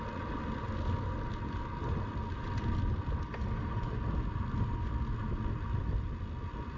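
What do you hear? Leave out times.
Wind buffeting the microphone and tyre noise from a bicycle riding at speed on a paved road.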